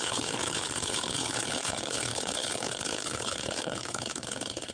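Hand-spun caster wheel, used as a prize wheel, whirring on its axle. It is a steady rushing whir that fades near the end and breaks into separate ticks as the wheel slows, then dies away.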